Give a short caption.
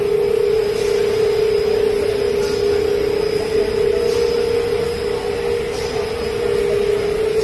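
Running candy production-line machinery: a steady, loud mechanical hum with one constant droning tone.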